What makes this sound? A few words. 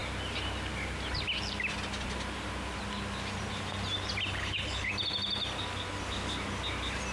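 bird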